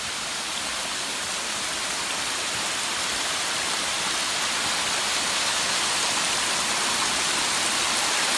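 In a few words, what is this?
stream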